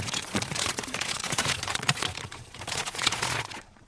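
Plastic bag of whole-leaf hops crinkling and crackling as it is handled and pulled out from among other packages in a freezer, dying down just before the end.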